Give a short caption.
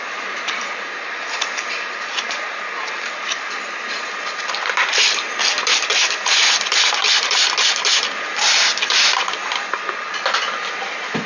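Freshly sharpened pet grooming shears snipping through paper towel.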